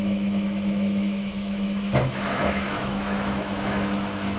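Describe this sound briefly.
LOGIK front-loading washing machine spinning its drum on the spin cycle.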